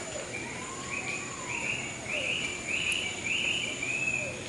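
Tropical jungle ambience: an animal repeats a short raspy call about seven times in a row, growing louder then fading, over a thin steady high whine and faint whistled notes.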